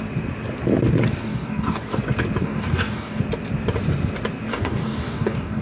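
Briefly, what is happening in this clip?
A hand nut driver clicking and clinking against small metal nuts and washers as they are loosened off the knob shafts of a plastic fence-charger housing, with a few louder knocks of the housing being handled.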